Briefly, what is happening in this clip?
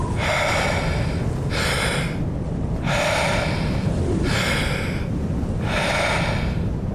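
Deep, fast in-and-out breathing in an even rhythm: the power-breathing phase of a Wim Hof round. Beneath it is a steady low rumble of storm wind.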